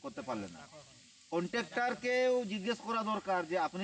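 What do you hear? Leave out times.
A man talking in a group discussion.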